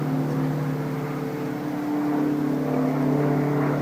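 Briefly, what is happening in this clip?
Electric gate operator motors humming steadily as automated wrought-iron swing gates close, the pitch shifting slightly now and then.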